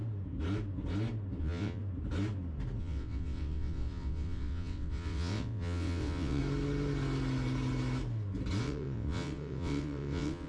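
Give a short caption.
Nissan S30 Fairlady Z drag car's naturally aspirated L-series straight-six, heard from inside the cabin, idling roughly with two short blips.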